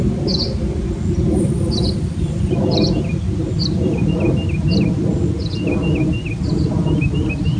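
Dusk field chorus of chirping insects and birds. A high, short chirp repeats about once a second throughout, and from about three seconds in, quicker, lower chirps come in little groups, over a steady low rumble.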